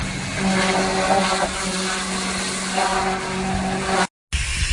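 High-pressure water spray from a pressure washer wand blasting the underside of a tow truck's tray: a steady hiss of spray over the pump's hum, which drops in and out. The sound cuts out briefly near the end.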